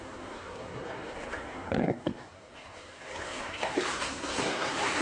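Floodwater sloshing and trickling, with a sharp knock about one and a half seconds in that is the loudest sound, and a smaller one just after it.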